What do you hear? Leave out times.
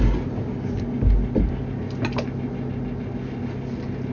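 A low, steady hum.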